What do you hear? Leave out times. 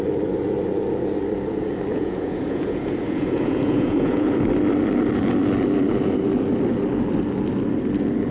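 N-scale Minitrix V160 model diesel locomotive and its coaches rolling past on the track: a steady rumble of small wheels and running gear with a thin motor whine.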